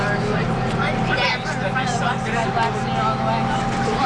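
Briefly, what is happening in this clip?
School bus running on the road, heard from inside the cabin as a steady low hum, with passengers chattering over it.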